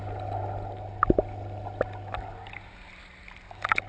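Water sloshing and splashing over a steady low hum, with a few sharp slaps: one or two early on and a quick cluster near the end.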